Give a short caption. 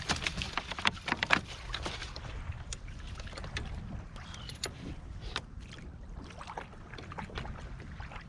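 Water and wind around a pedal kayak on open water: a steady low rumble of wind on the microphone and water against the hull.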